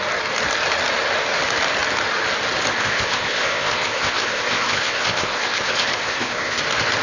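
Lionel model train freight cars rolling past on the track: a steady rumbling clatter of metal wheels, with quick irregular clicks.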